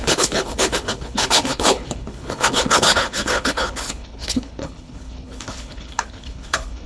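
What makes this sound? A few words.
utility knife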